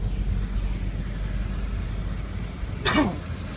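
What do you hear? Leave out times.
Car wading through deep floodwater.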